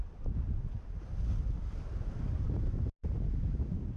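Wind buffeting the microphone in heavy low gusts, over waves washing against shoreline rocks. The sound cuts out completely for an instant about three seconds in.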